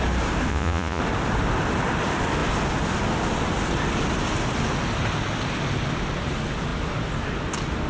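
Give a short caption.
Road traffic on a rain-wet street.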